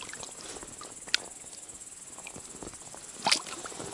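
Insects chirping steadily in a high pitch, with scattered sharp clicks and taps. The loudest clicks come about a second in and about three and a half seconds in.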